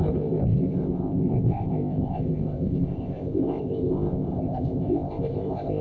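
Indistinct voices of several people talking over a steady low engine hum.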